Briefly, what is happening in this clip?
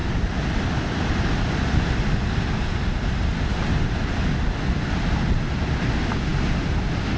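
Steady, loud outdoor wind noise buffeting the microphone, heaviest in the low rumble, mixed with the wash of sea surf.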